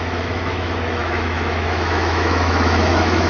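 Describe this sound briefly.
Caterpillar 225 excavator's diesel engine running steadily.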